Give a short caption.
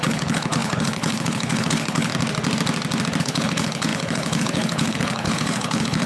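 Speed bag being punched fast and continuously: a rapid, even rattle of blows and rebounds.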